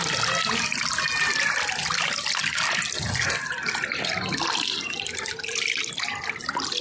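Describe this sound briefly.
Goldfish crowding and gulping at the water surface.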